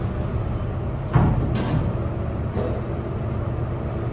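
Otis Gen2 Regen lift car doors sliding shut, with a thump about one and a half seconds in and a lighter knock near three seconds, over the steady low hum of the lift car.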